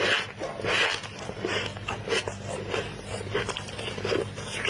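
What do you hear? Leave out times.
Freezer frost crunching as it is scraped and bitten.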